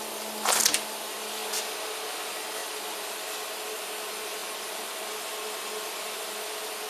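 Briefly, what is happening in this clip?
Steady hum of a GIGA stainless steel refrigerated counter's compressor and condenser fan running.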